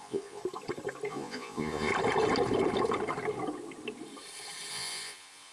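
Water gurgling and churning with many small splashy clicks, swelling to a loud rush about one and a half seconds in, then a short hiss before it stops.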